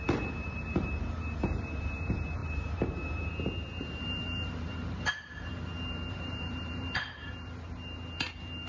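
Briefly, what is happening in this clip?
Irregular metallic knocks and clanks, about ten in all, as a metal casting pattern is set down and shifted on a metal mould plate. They sound over a steady low workshop hum and a faint steady high tone.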